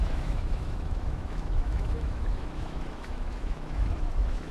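Wind buffeting the microphone in a low, uneven rumble, over waves washing against the jetty rocks.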